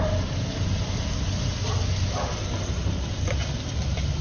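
Outdoor gas burner under large cooking pots, running with a steady low rumble and an even hiss.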